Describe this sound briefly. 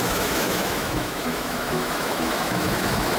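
Small sea waves washing in over shoreline rocks, with wind on the microphone.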